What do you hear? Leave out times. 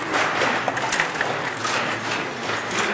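Stiga Play Off table hockey game in play: a fast, irregular run of sharp clicks and clacks from the rods, player figures and puck knocking against each other and the rink boards, over background voices.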